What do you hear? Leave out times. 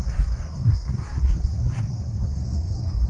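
A steady, high insect chorus over a low wind rumble on the microphone, with a few light knocks.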